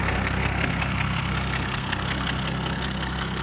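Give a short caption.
Ford 7840 tractor's six-cylinder turbo diesel engine idling steadily.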